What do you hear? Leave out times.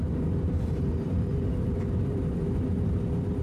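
Airbus A320 cabin noise: a steady, loud drone of the jet engines and airflow, with a low rumble and a constant hum.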